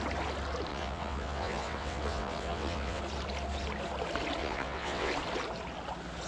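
River current rushing and splashing, with a steady low rumble that stops about four seconds in.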